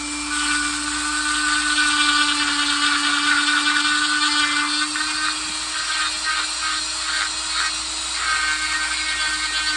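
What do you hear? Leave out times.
Dremel rotary tool with a tapered burr running at a steady high speed, its motor whining at one pitch while the burr grinds into wood in uneven, on-and-off passes.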